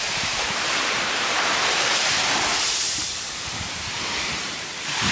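Small waves washing up on a sandy beach, the rush of the surf swelling to a peak about halfway through and then easing off.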